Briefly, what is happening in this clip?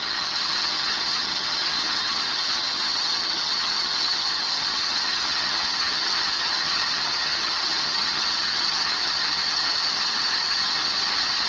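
Lego vibrating-lever engine with opposed double-acting pistons running on vacuum suction: a loud, steady, high-pitched rush of air through its valves, close to a whistle. It runs smoothly without knocking, its broken piston having been fixed.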